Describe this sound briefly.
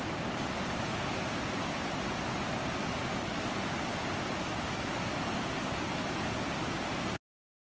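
Steady rush of river water flowing across a flooded road ford and spilling over its rocky edge.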